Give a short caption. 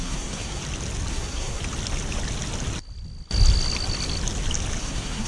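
Water rushing steadily through a breach in a beaver dam, heard through a trail camera's microphone.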